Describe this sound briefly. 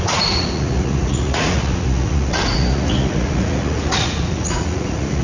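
Badminton rackets striking a shuttlecock in a rally.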